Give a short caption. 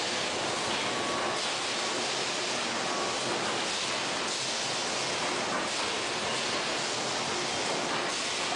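Steady, loud industrial din of a plywood mill's machinery around a 100-opening veneer hot press, an even hiss-like roar with no clear rhythm.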